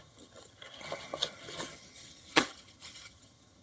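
Hands handling a cardboard trading-card box and its cards: small clicks and light rustling, with one sharp knock about two and a half seconds in.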